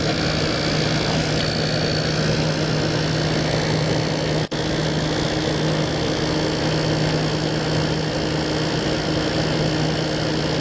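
A 1989 Crest Carry Cool window air conditioner running, heard at its outside grille: a steady compressor hum under the rush of the condenser fan. The sound drops out for an instant about four seconds in.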